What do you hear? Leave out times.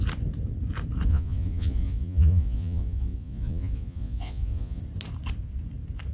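Spoon scooping and scraping the flesh out of a whole pineapple shell: irregular wet crunching and scraping.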